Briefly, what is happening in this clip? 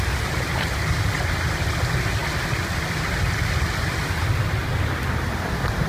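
Steady rushing noise of running water from a nearby stream, with wind buffeting the phone's microphone as a fluctuating low rumble and a few faint footstep clicks on the woodland path.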